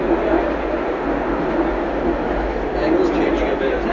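Funicular railway car running along its steep track: a steady rumble of wheels on rails, with voices in the background.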